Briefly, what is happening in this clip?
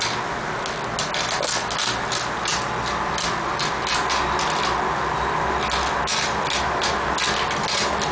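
A kitten batting a toy mouse on a coiled metal spring.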